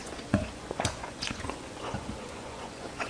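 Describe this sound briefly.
Close-miked chewing and slurping of spicy stir-fried instant noodles, with many short wet mouth clicks.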